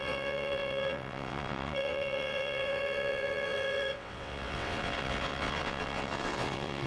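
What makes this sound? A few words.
vehicle horn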